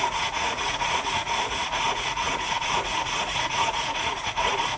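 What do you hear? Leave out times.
Hand tile saw with a round rod blade sawing through a clamped tile, cutting a curve.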